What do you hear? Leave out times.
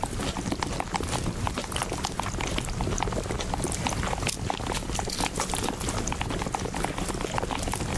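Hooves clip-clopping in a quick, dense, unbroken run of knocks over a low rumble, as of ponies trotting.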